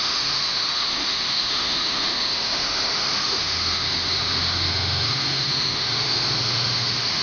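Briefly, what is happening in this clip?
M57C toy camera quadcopter hovering, its four motors and propellers giving a steady high-pitched whine with a fainter, higher overtone.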